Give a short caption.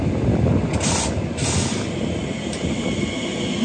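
A train on the line: a steady low rumble.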